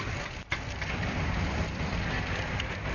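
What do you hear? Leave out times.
Metal spatula scraping and tapping on a wide flat steel wok as fried noodles and an egg are stir-fried, with sizzling underneath.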